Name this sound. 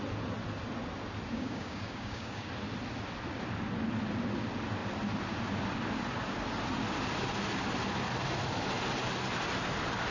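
traffic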